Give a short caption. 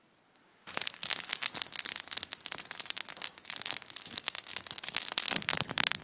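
Wood campfire crackling and popping.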